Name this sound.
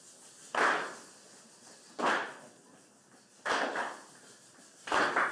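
hand clapping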